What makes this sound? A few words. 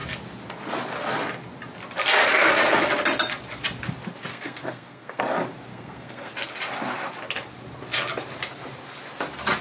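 dog clipper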